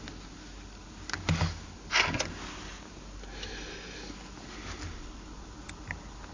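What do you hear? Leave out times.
Light clicks and taps of small hand tools and a wristwatch being handled on a bench mat.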